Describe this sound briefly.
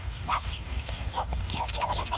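Muscovy duck hen and her newly hatched ducklings calling in the nest: a continuous run of short calls, with a few sharp clicks and a steady low hum underneath.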